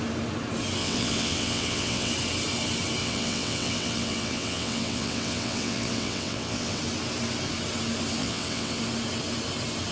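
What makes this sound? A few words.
machinery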